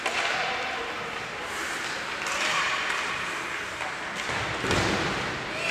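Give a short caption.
Ice hockey play in a rink: skates scraping on the ice, sticks and puck clacking, and players shouting, all echoing in a large hall.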